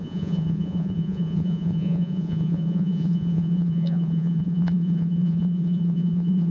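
Airbus A330-200's engines heard from inside the passenger cabin, a loud steady low drone as the airliner moves on the ground. A faint, quick train of high beeps from the crew rest alarm runs alongside it.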